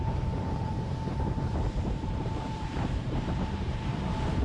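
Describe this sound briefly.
Engines of a fast tour boat running steadily at speed, a low drone with a thin high whine, over wind buffeting the microphone and the rush of spray from the wake.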